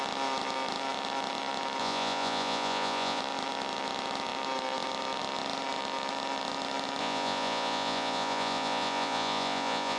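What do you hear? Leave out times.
Chainsaw engine running steadily at a constant speed while it drives a homemade chainsaw popcorn popper.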